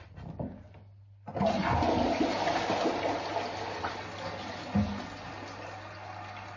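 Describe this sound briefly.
Scattered knocks and clicks over a steady low hum.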